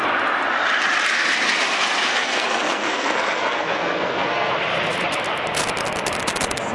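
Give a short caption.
Formation of Canadair NF-5 jet fighters flying overhead.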